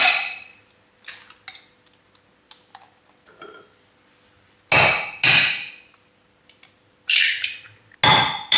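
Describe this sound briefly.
Kitchenware clinking.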